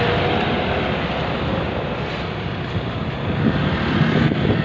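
Wind rushing over the microphone of a moving motorcycle, mixed with its engine and road noise. The low buffeting grows heavier and louder about three and a half seconds in.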